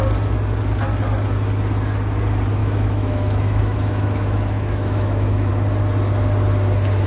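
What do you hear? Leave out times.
Farm tractor's diesel engine running steadily under load as it hauls a trailer full of soil, a low even drone.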